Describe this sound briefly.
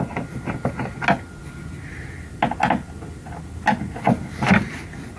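Phillips screwdriver backing out the two screws that hold a Mazda 5's tail light.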